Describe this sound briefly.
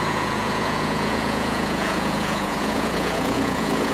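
Scania T113 360 truck's 11-litre straight-six turbo diesel running steadily as it pulls a locomotive on a low-bed trailer slowly past, with a steady high whine over the low engine drone.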